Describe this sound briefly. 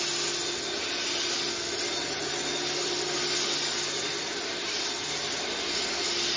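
Upholstery extraction machine's vacuum running steadily with a steady whine, sucking through an upholstery hand tool as it is drawn over sofa fabric.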